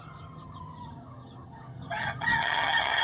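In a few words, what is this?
rooster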